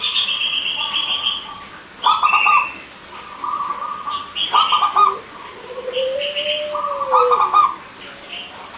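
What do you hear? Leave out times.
Zebra dove (perkutut) cooing.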